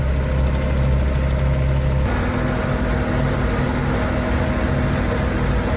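Tractor diesel engine running steadily under way, heard from inside the cab. The engine note changes abruptly about two seconds in.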